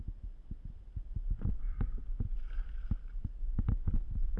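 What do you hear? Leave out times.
Handling noise on a body-worn action camera.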